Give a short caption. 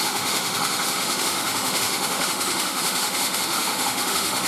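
Small single-cylinder diesel engine running steadily, driving a puffed-rice (bỏng gạo) extruder while the rice rope is pushed out of the nozzle.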